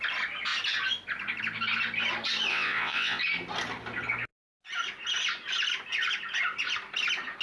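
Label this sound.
cockatiel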